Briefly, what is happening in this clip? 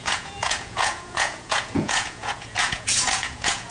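Black pepper being shaken from its container over a raw chicken.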